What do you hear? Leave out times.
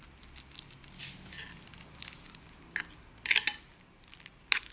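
A metal spoon stirring mashed potato in a glass bowl, with scattered sharp clinks of the spoon against the glass.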